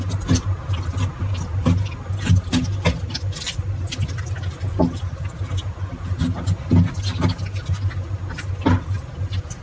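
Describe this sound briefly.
Kitchen knife cutting raw lamb on a bamboo cutting board: irregular knocks and clicks of the blade and meat against the board, over a steady low hum.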